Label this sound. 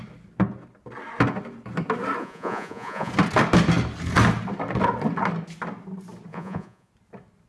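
fuel tank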